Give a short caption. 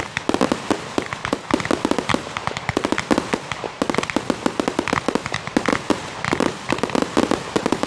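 Aerial fireworks display.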